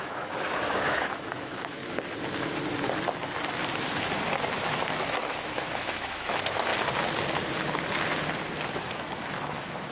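A few moments of low in-cab road rumble, then the Ford Ranger's tyres crunching over gravel as the truck drives off, with many small stones popping and clicking. The crunching fades a little near the end.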